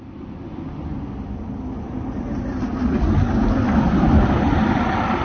Sound effects > Vehicles
final bus 32
Bus Sound captured on iphone 15 Pro.